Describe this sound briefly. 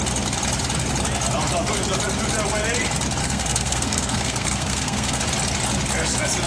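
Nissan 240SX engine idling.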